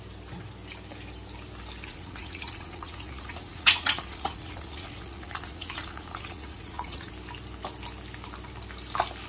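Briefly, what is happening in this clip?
Four eggs frying gently in a nonstick pan, with light spitting and crackling over a steady low hum, and a few sharp clicks and pops.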